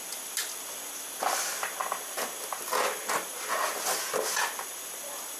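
Fingers picking and scratching at packing tape on a cardboard box: scattered scrapes, rustles and taps, with a sharp click about two and a half seconds in.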